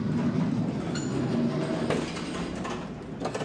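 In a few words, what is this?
elevator door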